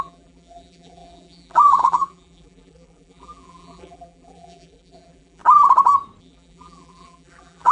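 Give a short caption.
Zebra dove (perkutut) cooing: about ten loud, short coos, each a quick rattling run of notes.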